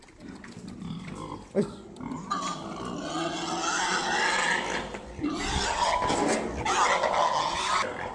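Pig squealing in two long, loud bouts, the first starting about two seconds in and the second about five and a half seconds in: the distress squeals of pigs being caught and handled. A single sharp knock comes just before the first bout.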